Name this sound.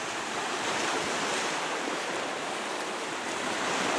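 waves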